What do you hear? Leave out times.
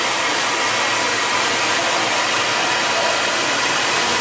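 Flash Laser FL-1390 laser cutting machine running while it cuts sponge foam: a steady rushing hiss of blown air, with faint short low tones coming and going as the head moves.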